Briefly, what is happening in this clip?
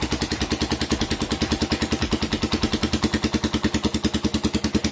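Suzuki Grass Tracker's single-cylinder four-stroke engine idling steadily through a homemade shotgun-style exhaust built from the modified stock header, a loud, even run of exhaust pulses.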